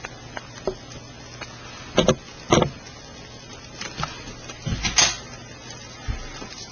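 A handful of short, sharp clicks and knocks against a quiet background: a quick pair about two seconds in, another just under three seconds in, the loudest a little after five seconds in, and one more near the end.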